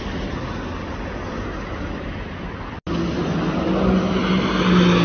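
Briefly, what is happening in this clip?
Cars driving past on a multi-lane road.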